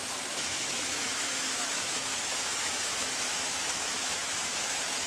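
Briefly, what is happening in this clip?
Small forest waterfall cascading over rocks: a steady, full rushing of water.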